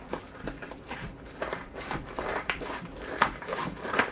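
Scissors snipping through a paper mailer envelope, with the paper crinkling as it is held and pulled. It comes as an irregular run of short cuts and rustles, one louder snip or rip about three and a half seconds in.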